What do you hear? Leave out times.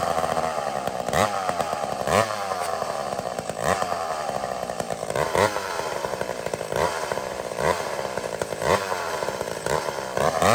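McCulloch Super Pro 81 two-stroke chainsaw running.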